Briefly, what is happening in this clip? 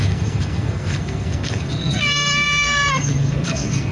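A domestic cat meowing over and over.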